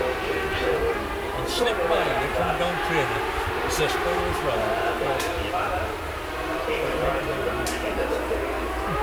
Jacksons Ln, Scarborough, UK - olivers mount road racing ... 2021 ...
bob smith spring cup ... 600cc heat 3 race ... dpa 4060s to MixPre3 ...